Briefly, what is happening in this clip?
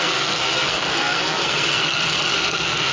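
Nitro-burning A/Fuel dragster engine idling, very loud and steady, close to the on-board microphone.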